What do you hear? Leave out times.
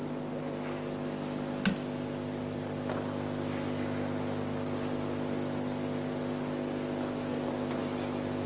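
A steady electrical hum with many overtones, of the kind an old video recording carries, held at an even level throughout.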